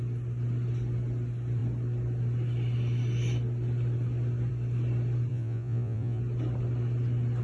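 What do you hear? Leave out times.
Steady low hum with a faint hiss, no voices.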